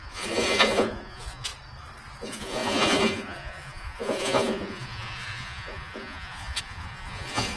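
Ditch Witch 1820 trencher's carbide-toothed digging chain rattling and clanking round its boom in about four short bursts as it is turned over. The chain has tight spots.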